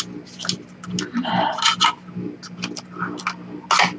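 Handheld craft tab punch being worked on black cardstock: scattered light clicks and a brief paper rustle, with the sharpest click near the end.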